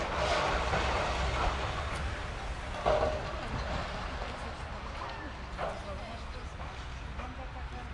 an excavator demolishing an old building, knocking over the walls with its bucket and crushing the rubble with its tracks.